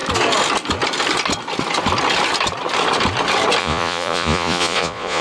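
Fairbanks-Morse Eclipse single-cylinder vertical gas engine running, with an even beat of sharp knocks at about two or three a second.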